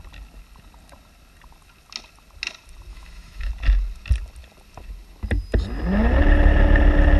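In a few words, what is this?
motor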